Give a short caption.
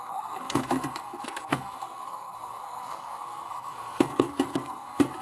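Scattered short knocks and clicks in a house recording, over a constant hum of recorder noise.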